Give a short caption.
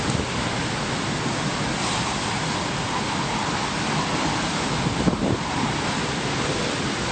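Heavy storm surf breaking over a harbour pier, with strong wind buffeting the microphone: a dense, continuous wash of water and wind with a few brief louder surges as waves hit.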